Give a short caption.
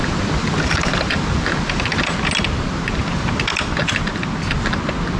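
Scattered sharp clicks and clacks as a wooden-framed wire-mesh gate is swung shut and its latch fastened.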